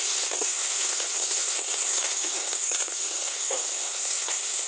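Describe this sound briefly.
Sliced onions frying in hot oil with mustard and cumin seeds in a stainless steel kadai, sizzling steadily as a wooden spatula stirs them.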